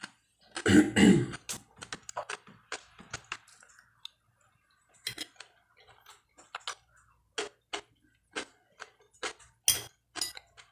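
Close-up eating sounds of raw Japanese cucumber slices being chewed: irregular crisp crunches and clicks, with a louder burst about half a second in and another near the end.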